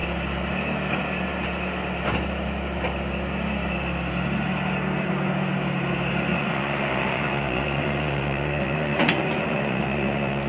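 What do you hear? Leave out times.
Tata 200 excavator's diesel engine running steadily while it digs and loads a tipper truck.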